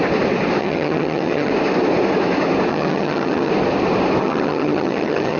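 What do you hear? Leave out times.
Passenger coach of a steam-hauled train running at speed, heard from an open window: a steady rush of wheel-on-rail noise and wind.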